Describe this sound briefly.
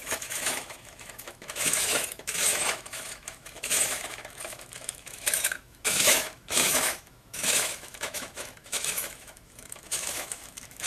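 Loose steel screws, nuts and small metal parts clinking and rattling as a hand stirs through them in a metal tray, searching for M5 screws.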